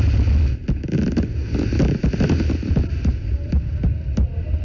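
Fireworks going off: a loud, dense run of sharp cracks and pops over a continuous low rumble.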